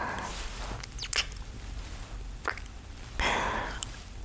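Soft breathing of a person close to the microphone, with three sharp little clicks between the breaths, the first the loudest.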